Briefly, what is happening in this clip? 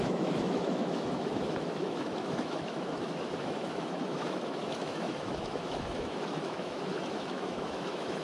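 River water flowing.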